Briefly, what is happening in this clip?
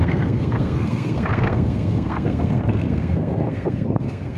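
Wind rumbling steadily on the microphone, mixed with the running noise of a slow-moving vehicle.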